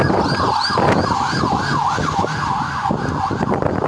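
Police car siren on the fast yelp setting, its pitch rising and falling about three times a second. A short loud rush of noise sounds right at the start.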